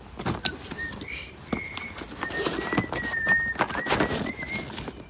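A thin, high whistle held at a nearly steady pitch for about five seconds, wavering slightly, over crinkling and clicking of plastic packaging being handled.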